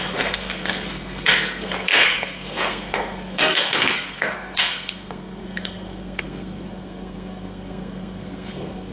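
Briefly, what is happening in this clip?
Handling noises from preparing dog food at a kitchen counter.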